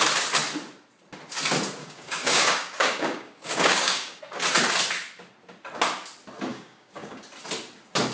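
Hammer striking a plywood shipping crate, about a dozen sharp knocks in irregular succession as its side panels are knocked loose.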